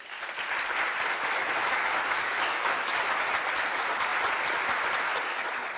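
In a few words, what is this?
applause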